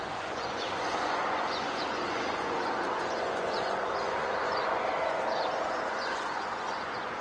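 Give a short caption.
Distant English Electric diesel locomotive engine running.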